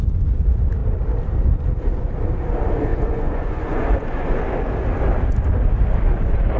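Jet engine roar of a formation of military jets flying overhead, growing louder about two seconds in over a steady low rumble.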